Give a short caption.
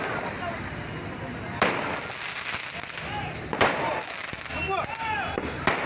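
Firecrackers going off one at a time.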